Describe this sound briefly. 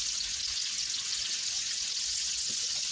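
Meatball patties frying in hot oil in a pan, a steady sizzling hiss.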